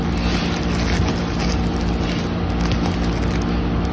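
A screwdriver pressing an electrical wire down into a plastic splice connector makes a few faint clicks and scrapes over a steady low hum.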